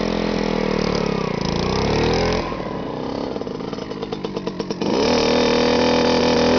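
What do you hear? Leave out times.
Honda Monkey's four-stroke single-cylinder engine heard up close from a camera mounted on the bike, revving up and down again and again while riding on dirt.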